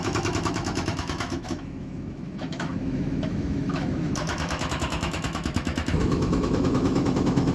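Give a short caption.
Hydraulic breaker on a JCB 3DX backhoe loader hammering concrete in several bursts of rapid, evenly spaced blows, with short pauses between them. The backhoe's diesel engine runs underneath throughout.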